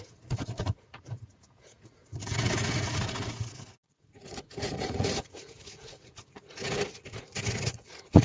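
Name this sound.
sanding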